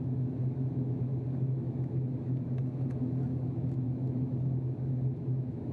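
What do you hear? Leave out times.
ATR 42-600 turboprop engines and propellers heard from inside the cabin while the aircraft taxis. It is a steady, even drone with a strong low hum that does not rise or fall.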